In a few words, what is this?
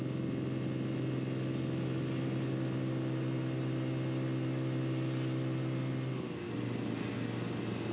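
engine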